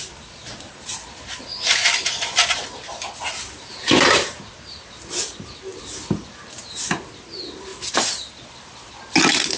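Irregular rustling and scraping of hands working soil and roots in a plant pot while lifting a desert rose (adenium) to raise its root base, with a few small knocks; the loudest scrapes come about three and a half seconds in and near the end.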